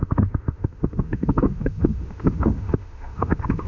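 Water sloshing and knocking against a camera held under the lake surface, heard muffled as a dense run of irregular low thuds and gurgles.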